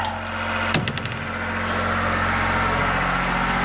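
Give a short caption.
A small engine running steadily at a constant speed, a level hum that does not change. Metal clinks and knocks come now and then from hand tools and parts being worked on the snowmobile's ski suspension.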